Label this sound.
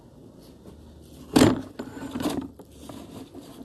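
push camera cable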